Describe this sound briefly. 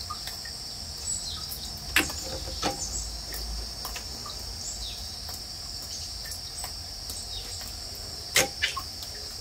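Steady high chorus of crickets.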